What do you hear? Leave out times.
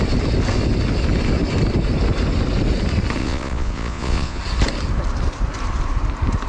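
Mountain bike rolling fast down a dirt trail covered in dry leaves.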